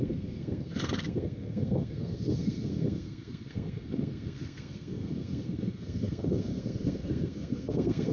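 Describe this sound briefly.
Horses close by, with a horse whinnying, over a low, uneven rumble that swells and fades throughout.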